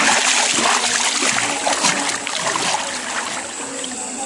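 Shallow river water splashing and sloshing as a person wades through it, louder for the first three seconds and fainter after.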